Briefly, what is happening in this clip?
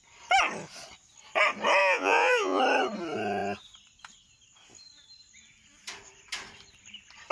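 A Sippiparai hunting dog barking and whining in high, wavering yelps, in bouts.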